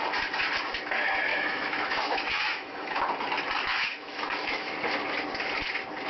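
Crinkling and tearing of plastic wrap as a pill bottle is unsealed by hand, with many small clicks and crackles throughout.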